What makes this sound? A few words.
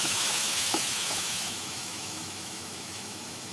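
frying food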